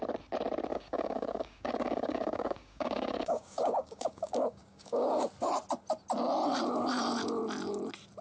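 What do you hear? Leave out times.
Sable vocalizing.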